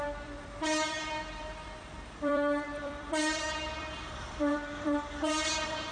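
Train horns sounding a series of about seven short blasts at slightly differing pitches, over a steady low rumble from the trains.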